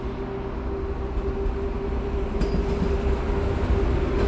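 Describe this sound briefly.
SŽ Class 610 Stadler FLIRT diesel multiple unit running along the tracks and moving away.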